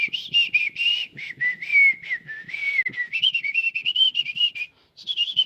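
A person whistling a meandering tune, one clear pitch sliding up and down in short phrases, with a brief pause about five seconds in.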